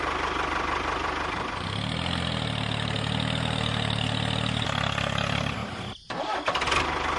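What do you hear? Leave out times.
Miniature tractor's engine running steadily.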